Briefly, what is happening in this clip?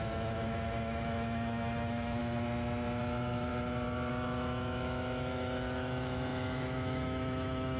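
Kawasaki Ninja RR 150 two-stroke motorcycle engine under way.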